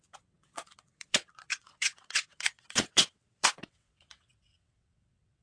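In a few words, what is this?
angle grinder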